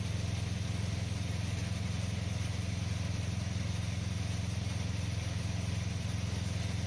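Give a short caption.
Stationary rice harvester (thresher) running with its engine going and making a steady low drone, with no change in speed.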